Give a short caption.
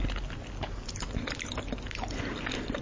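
Close-miked chewing of a mouthful of Maggi instant noodles and macaroni: many small wet clicks and smacks of the mouth.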